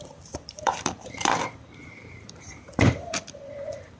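Handling sounds as lumps of Play-Doh are put down on a plastic bag: a few sharp taps and knocks, the loudest about three seconds in, over faint rustling.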